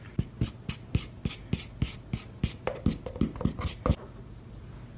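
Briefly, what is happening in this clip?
Handheld flour sifter clicking and tapping against a glass mixing bowl as flour is sifted in.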